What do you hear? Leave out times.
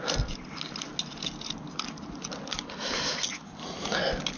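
Handling noise as steel forceps work a wobbler's hooks out of a fish's mouth in a landing net.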